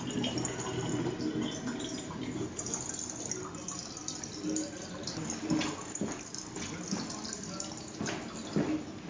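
Water draining through the narrow neck of a glass double-egg vortexer, spiralling from the upper egg into the lower one: a steady running-water sound with many small irregular splashes.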